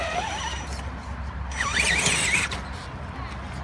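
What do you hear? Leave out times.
Traxxas Summit RC crawler driven by a Tekin RX-8 Gen2 speed controller and 1900kv brushless motor, crawling slowly over rocks. A thin high electric whine comes and goes with the throttle.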